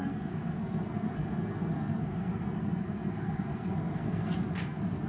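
Kitchen range hood fan running with a loud, steady low drone, with a couple of light scrapes of a wooden spatula stirring rice in the pan near the end.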